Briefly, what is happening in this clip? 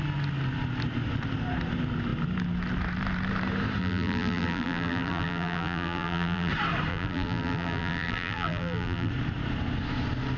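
1995 Nissan Skyline GT-R V-Spec's twin-turbo RB26DETT straight-six driven hard at racing speed. The engine note climbs and drops again and again through gear changes, braking and acceleration.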